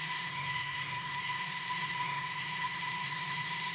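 4-inch pneumatic angle grinder running free at full throttle, about 8,400 RPM, just after spinning up. It makes a steady high whine over a hiss, short of its rated 10,000 RPM on the available air.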